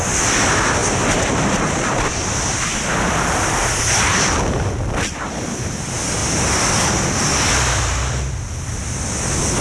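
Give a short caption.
Loud, steady wind rushing over a body-mounted camera's microphone in skydiving freefall.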